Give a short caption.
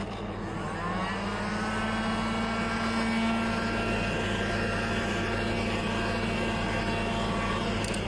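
Heat gun running and blowing hot air onto a car side-mirror glass to soften the adhesive holding it.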